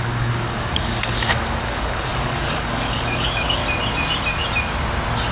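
A steady low hum, with two sharp clicks about a second in and a short run of faint, quick bird chirps near the middle.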